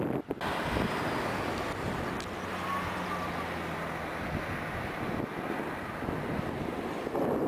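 Steady engine and road-and-wind noise heard from a vehicle driving along a road, with a passenger pickup-taxi passing close alongside at the start.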